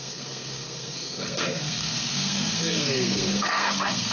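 Chilies and garlic cloves frying in hot oil in a wok, a steady sizzle with a single sharp pop about one and a half seconds in.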